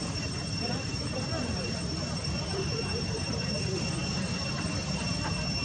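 A steady high-pitched whine with a fainter tone above it, held without change, over a continuous low rumble and faint distant voices.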